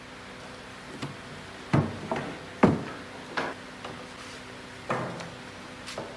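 Irregular knocks and clatters of plywood panels and a nail gun being handled on a wooden workbench, the loudest about two and a half seconds in, over a steady low hum.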